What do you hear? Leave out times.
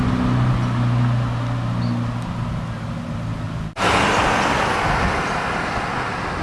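Street traffic: a vehicle engine running with a steady low drone.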